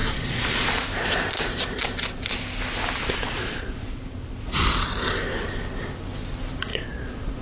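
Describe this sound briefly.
Close-miked hair trimmer handled quietly by the head: soft brushing hisses.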